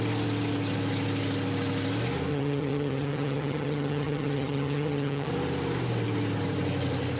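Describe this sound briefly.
Monster truck's engine running, heard from inside the cab while driving on a road.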